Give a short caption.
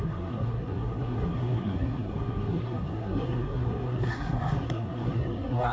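Steady road and engine noise of a car driving at highway speed, heard from inside the cabin, with a constant low drone.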